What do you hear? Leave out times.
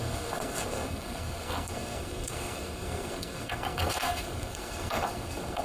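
Scattered small clicks and taps of hands fitting a knob to a sewing cabinet door and handling the door and its plastic storage bins.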